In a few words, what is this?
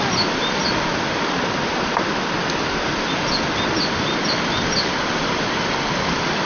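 outdoor ambience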